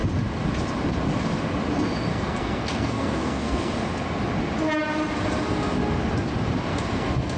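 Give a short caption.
Ex-Tokyo Metro 05 series electric commuter train passing close by, its wheels rumbling steadily over the rails with a few sharp clicks at the rail joints.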